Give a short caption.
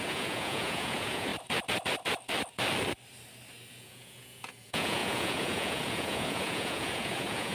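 Air ratchet running with a loud hiss while tightening a fastener on top of the engine.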